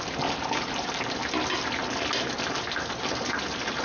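Thick tomato sauce simmering, with small wet pops and squelches as metal tongs shift chicken thighs around in the pan. One sharper click comes about two seconds in.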